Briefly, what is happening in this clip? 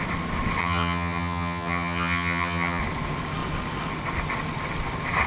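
Wind and water noise aboard a small open skiff during a fight with a hooked fish, with a faint steady low hum and a few brief louder swells of noise.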